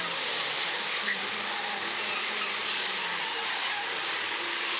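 Banger race cars' engines running around the oval track, a steady loud din with no single engine standing out.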